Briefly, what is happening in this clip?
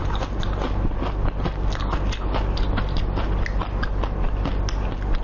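Close-miked eating of a frozen purple-shelled treat.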